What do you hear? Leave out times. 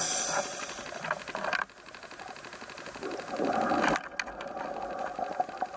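Scuba diver breathing through a regulator underwater: a hissing inhale.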